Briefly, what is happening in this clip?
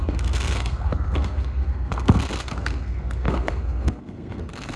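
Fireworks being set off from the ground: a quick run of sharp bangs and cracks mixed with hissing bursts of crackling sparks.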